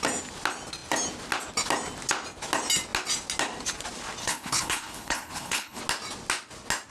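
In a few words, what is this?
forging hammer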